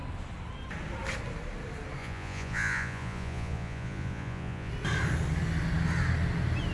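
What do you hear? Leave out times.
Crows cawing: about half a dozen short, harsh calls spread through, over a steady low hum.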